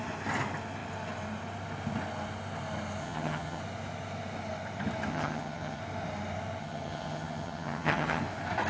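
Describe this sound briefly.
Heavy diesel machinery at work: a Hitachi crawler excavator and a tipper dump truck running with a steady engine drone.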